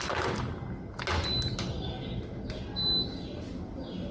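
Kitchen clatter: a loud knock at the start, then a few shorter clatters and rattles over the next three seconds, as a juicer and fruit are handled.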